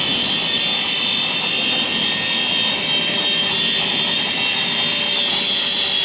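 A UDI U801 toy RC helicopter flying, its small electric motors and stacked twin rotors giving a steady high whine. It grows louder a little past the middle as it comes close.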